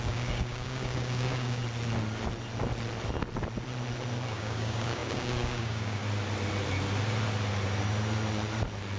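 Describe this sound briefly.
Quadcopter drone's electric motors and propellers buzzing steadily in flight, heard close up from its onboard camera, with wind noise on the microphone.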